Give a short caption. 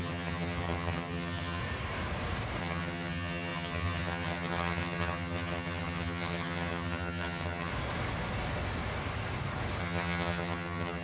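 Freight train's hopper cars rolling across a steel girder bridge: a steady, loud rumble of wheels on rail.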